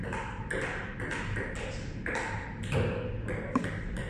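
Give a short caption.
A table tennis rally.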